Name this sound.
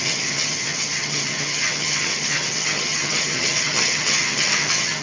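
hiss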